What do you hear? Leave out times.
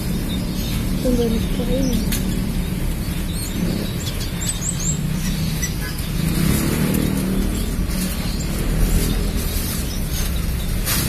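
Small local Indonesian finches (munias) chirping faintly in an aviary.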